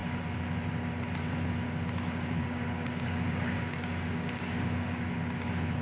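Computer mouse button clicking, about seven faint clicks roughly a second apart, each a quick press-and-release pair, over a steady low hum.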